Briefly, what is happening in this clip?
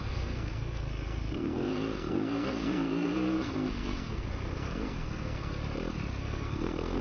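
Dirt bike engine being ridden hard.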